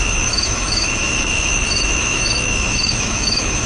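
Insects chirping, cricket-like: short high chirps repeating evenly about twice a second over a steady high trill.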